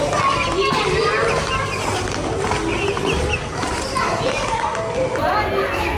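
Children's voices chattering and calling as they play nearby, several voices overlapping, with no clear words.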